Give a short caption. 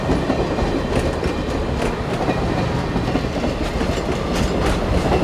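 Passenger train cars rolling past close by.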